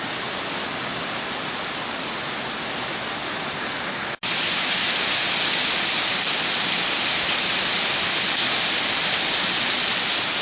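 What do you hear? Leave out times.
Heavy rain pouring down steadily onto ground, puddles and paving: a dense, even hiss.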